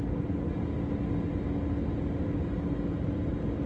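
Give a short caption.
Steady cabin noise inside an Airbus A320 in flight: a constant rush of engine and airflow noise, heaviest in the low range, with a faint steady hum running through it.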